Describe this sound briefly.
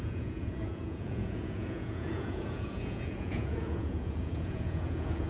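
Double-stack intermodal freight train's container well cars passing close by: a steady loud rumble of steel wheels on the rails, with occasional sharp clacks.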